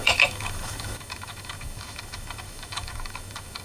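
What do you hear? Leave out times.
Handling noise as a small glass USB bulb and a phone are picked up and moved.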